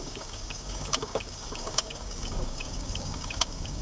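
Low road and engine rumble inside a slowly driving car, with several sharp clicks or knocks from the cabin.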